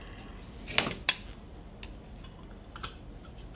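Clear plastic blade cover being fitted back over the grinding wheel of a chain sharpener and fastened with a Phillips screwdriver: a few sharp plastic clicks and light ticks, the loudest two about half a second in and another about two and a half seconds in.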